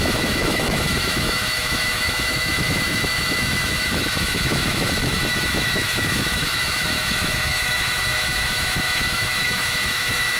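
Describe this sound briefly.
A fireboat's engine running steadily under way, with a constant high whine over the engine drone. A low rushing noise swells and fades a few times.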